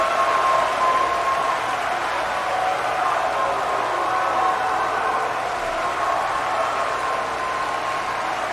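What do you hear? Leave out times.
A theatre audience's sustained applause on a film soundtrack, an even wash of clapping that eases slowly, with faint held tones underneath.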